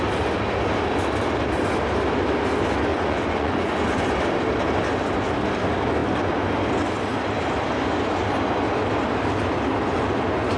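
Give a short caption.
Freight cars of a long mixed freight train rolling past: a steady rumble of steel wheels on the rails, with a clicking rhythm as the wheels cross rail joints.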